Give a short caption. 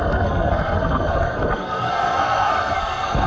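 A diver's breathing through a regulator, heard underwater.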